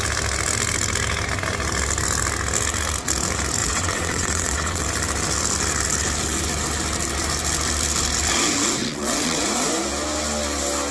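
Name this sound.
drag car engine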